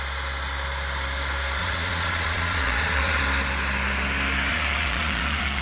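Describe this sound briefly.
Massey Ferguson 3050 tractor's diesel engine running steadily under load as it pulls a seed drill through the field.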